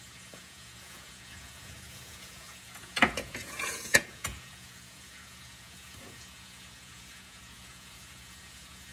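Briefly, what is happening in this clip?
Kitchen clatter of dishes and utensils being handled.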